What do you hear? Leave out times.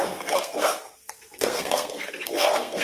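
Steel spoon scraping and stirring thick almond paste and sugar around a metal kadai in quick, irregular strokes, metal rasping on metal, while the sugar is mixed into the paste for badam halwa.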